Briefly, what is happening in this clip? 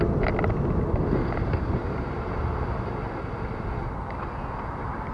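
Bicycle riding along a city bike lane: a steady rumble of tyres, wind and traffic.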